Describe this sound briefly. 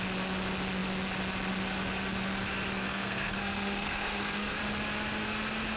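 Twin 100cc two-stroke engines of an enduro laydown kart running hard at racing speed, a loud, steady high engine note.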